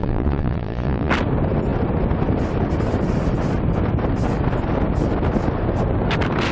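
Wind rushing over the microphone at the window of a moving passenger train, over the train's low running rumble.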